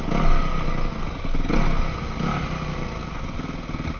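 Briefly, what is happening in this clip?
Yamaha YZ250F four-stroke single-cylinder dirt-bike engine running at low trail speed.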